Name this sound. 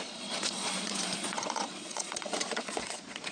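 drill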